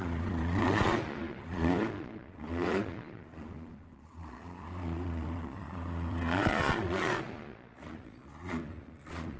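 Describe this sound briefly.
Zombie monster truck's supercharged V8 revving hard again and again as it drives and jumps the dirt track.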